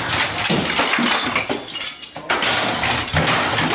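Things on a desk being smashed with a stick: a dense run of crashes and clattering with breaking glass.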